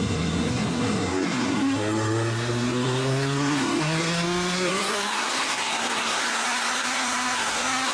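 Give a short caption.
Turbocharged Subaru Impreza WRX STI flat-four running on a chassis dyno, a power run checking the tune.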